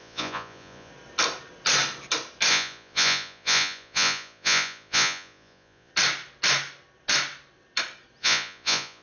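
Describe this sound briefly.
Ball-peen hammer striking a steel motorcycle clutch basket held against a vise.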